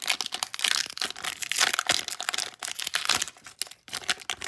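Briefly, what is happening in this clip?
A foil Pokémon booster pack wrapper being torn open and crinkled by hand: a dense, irregular crackling.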